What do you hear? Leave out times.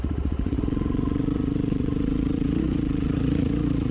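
Honda CRF450R single-cylinder four-stroke dirt bike engine with a Rekluse auto-clutch, climbing a rocky trail.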